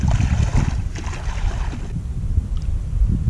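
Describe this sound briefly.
Wind rumbling on the microphone.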